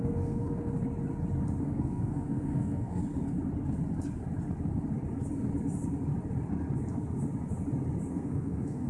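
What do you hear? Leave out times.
Steady cabin noise inside an Airbus A320 on approach: a loud, even rush of airflow and jet engines.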